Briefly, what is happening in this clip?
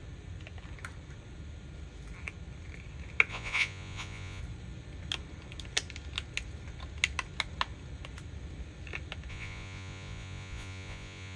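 Scattered sharp clicks and taps as hands flex and peel a silicone mold off a cured resin tea light holder. They come in irregular clusters over a faint low hum.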